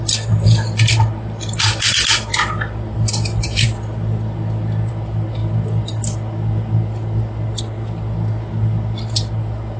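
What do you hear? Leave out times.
Parts of a large transforming robot figure clicking and rattling as it is handled.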